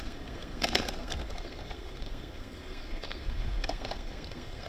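Bicycle's front wire basket rattling over the road in irregular light clicks and clatters, a small cluster about a second in and more near four seconds, over a low rumble of wind on the microphone.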